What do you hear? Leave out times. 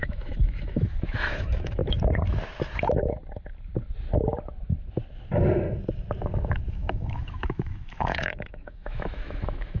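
Muffled underwater sound: gurgling, rumbling water with irregular sharp knocks and scrapes throughout.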